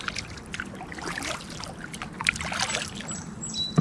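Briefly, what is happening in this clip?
Kayak paddle strokes.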